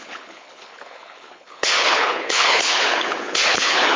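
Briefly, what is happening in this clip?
Shotgun shots fired at a flying duck.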